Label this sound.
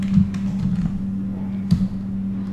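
computer mouse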